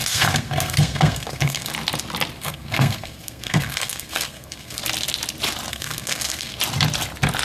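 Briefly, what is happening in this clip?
Crunchy fishbowl slime, clear slime packed with plastic fishbowl beads, being pressed and squeezed by hand, giving a dense crackling crunch.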